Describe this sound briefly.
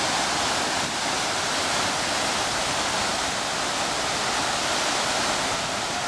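Steady rushing of white water tumbling over rocks in a fast stream's rapids.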